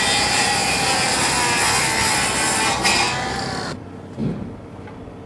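Milwaukee circular saw cutting through a wooden 2x4, a loud steady whine with the grind of the blade in the wood, stopping abruptly about three and a half seconds in. A single dull thump follows in the quieter remainder.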